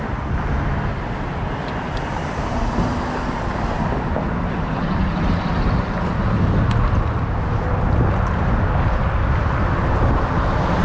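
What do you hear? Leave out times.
A motor vehicle running steadily, a continuous low rumble of engine and road noise.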